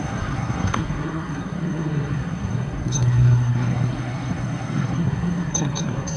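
VeriFone VX520 card terminal's keypad beeping as keys are pressed: short high beeps, one about three seconds in and two close together near the end, over a steady low hum. A single sharp click about a second in.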